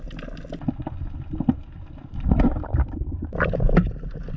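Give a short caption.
Muffled underwater water noise picked up through a camera's waterproof housing: gurgling and sloshing.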